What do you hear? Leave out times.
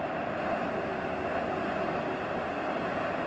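An inland motor cargo ship passes close, its diesel engine giving a steady rumble mixed with the rush of water at its bow wave.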